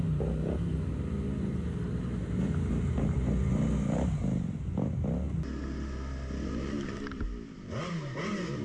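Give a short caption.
Several motorcycles and scooters riding past one after another on a wet road, their engines revving up and down together.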